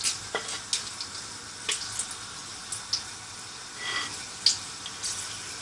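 Whole spices (cloves, cardamom, peppercorns and the like) sizzling faintly in hot oil in a pressure cooker, with scattered small crackles and pops.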